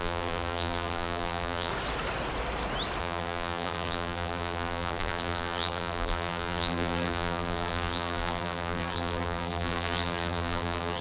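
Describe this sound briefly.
Small brook babbling, with small birds chirping now and then.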